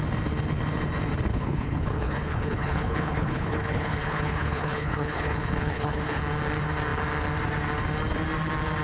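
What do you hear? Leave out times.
Multirotor drone's electric motors and propellers whining steadily, heard close up from the drone itself, several tones shifting up and down in pitch together as it climbs.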